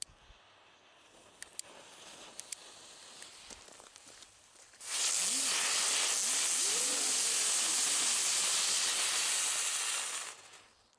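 A ring of small F1 ground fireworks (crackling fountains) going off: low hissing with scattered clicks for about five seconds, then a loud, dense crackling and hissing with a faint wavering hum that rises and falls, dying away about a second before the end.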